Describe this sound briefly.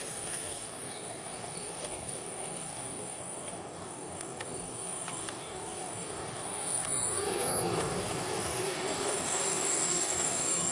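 Twin electric ducted fans of an E-flite A-10 Thunderbolt II model jet whining on its takeoff run.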